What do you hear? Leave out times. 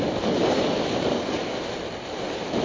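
Wind buffeting the microphone of a camera carried by a cantering horse's rider, with the horse's hoofbeats on turf underneath.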